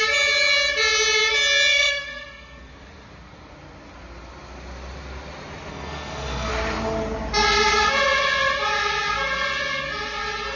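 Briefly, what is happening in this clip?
German fire engine's two-tone siren, switching back and forth between a high and a low note.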